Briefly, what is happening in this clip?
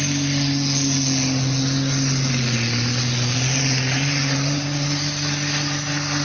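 Diesel truck engine at full power hauling a weight-transfer pulling sled, a loud steady run with a high whine that rises as the pull starts.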